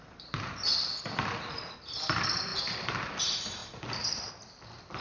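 Basketball being bounced on a hardwood gym floor, several separate bounces at an uneven pace, with short high-pitched sounds between them.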